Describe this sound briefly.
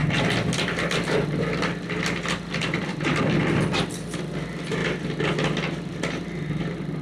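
Clear plastic sheet crinkling and a cardboard box being handled.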